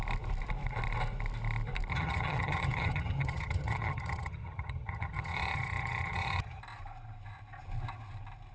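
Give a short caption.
Jeep Scrambler running as it crawls slowly over rock, heard through a camera mounted on its hood, with rattling and bumping.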